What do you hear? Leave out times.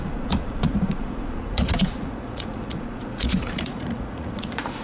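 Typing on a computer keyboard: irregular runs of keystrokes.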